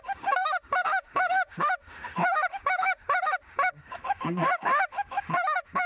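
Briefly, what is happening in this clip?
Loud, nonstop honking of a large flock of lesser Canada geese overhead, mixed with hunters blowing goose calls to match them. Many calls overlap at once.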